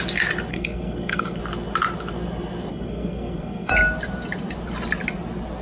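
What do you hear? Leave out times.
Scattered clinks and knocks against a glass mixing bowl while French toast egg mixture is put together and bread is dipped in it: ingredients poured in, utensils and fingers tapping the glass.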